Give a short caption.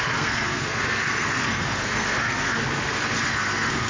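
Gas-fired rotating-drum tea roaster running with tea leaves tumbling inside: a steady rushing hiss with a faint low hum underneath.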